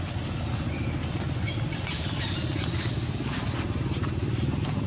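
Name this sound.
engine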